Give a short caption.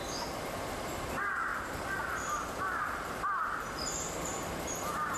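Wild birds calling over a steady low background rumble.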